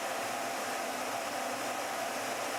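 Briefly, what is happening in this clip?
Model tornado machine running: its high-velocity automotive radiator fan drives the updraft while computer fans push air down through the side tubes, making a steady rush of fan noise with a faint hum beneath.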